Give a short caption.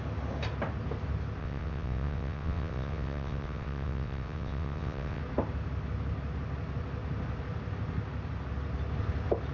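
A vehicle engine idling steadily, with a few light metallic clicks now and then.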